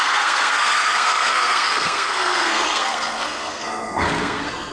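A motor running, its noise fading steadily over several seconds, with a short knock about four seconds in.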